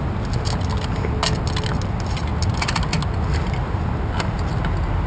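Light metallic clicks and rattles from a stripped-down GY6 scooter engine and its cam chain being handled and turned by hand: a sharp click about one and a half seconds in and a quick run of three clicks near the middle.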